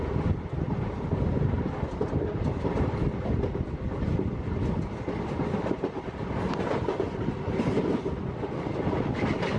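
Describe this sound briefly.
Passenger train running on the rails, heard from on board: a steady loud rumble, with the wheels clattering over the track throughout.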